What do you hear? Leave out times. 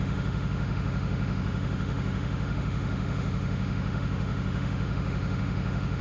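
Nissan Pulsar GTiR's SR20DET turbocharged four-cylinder engine idling steadily while still warming up.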